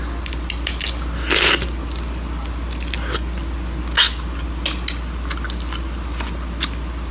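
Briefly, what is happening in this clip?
Sun-dried Asian clam shells being pried apart by hand: scattered sharp clicks and cracks of shell, with a few short, louder eating sounds as the meat is taken from the shells.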